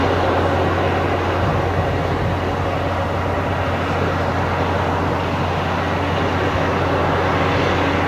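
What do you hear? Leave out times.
BR Britannia Class 4-6-2 steam locomotive No. 70000 working hard as it pulls away with a heavy 12-coach train, its exhaust heard from a distance as a dense rumble over a steady low hum.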